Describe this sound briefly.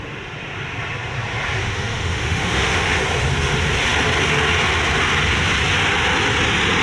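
Jet engines of an Airbus A350 airliner (Rolls-Royce Trent XWB) on its landing rollout on a wet runway.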